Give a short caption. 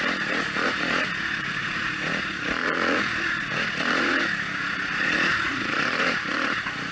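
The single-cylinder four-stroke engine of a KTM 250 XC-F enduro motorcycle revving up and down as it is ridden hard over rough dirt track. The bike clatters and knocks over the bumps.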